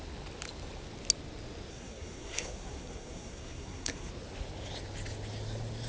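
Light spinning rod and reel being worked through a lure retrieve: a few faint sharp clicks of handling over a steady low outdoor rumble. A motor's low hum comes in near the end and grows louder.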